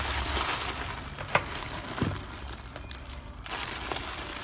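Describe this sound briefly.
Crumpled tissue-paper stuffing inside a handbag crinkling and rustling as hands rummage through it, in two long stretches.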